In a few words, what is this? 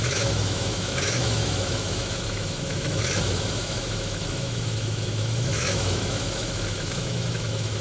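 car engine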